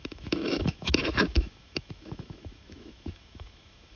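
Light rustling and scattered small clicks of things being handled close to the microphone, busiest in the first half and thinning to a few faint clicks.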